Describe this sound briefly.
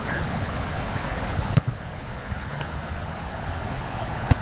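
Outdoor playing-field ambience: a steady low rumble of road traffic with indistinct voices, broken by a few sharp clicks.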